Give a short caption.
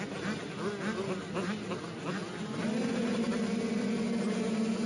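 Motocross bike engines revving, their pitch rising and falling over and over.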